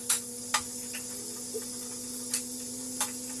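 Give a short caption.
Screws and hand tools clicking and tapping while the Y-axis linear rail of a Wanhao Duplicator i3 3D printer is unscrewed.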